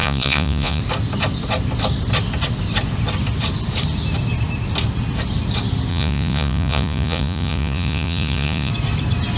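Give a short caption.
Light metallic clicks and taps as brake caliper bracket hardware is handled and fitted by hand on a front brake assembly.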